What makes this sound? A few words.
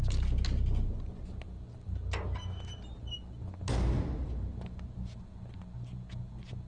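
thud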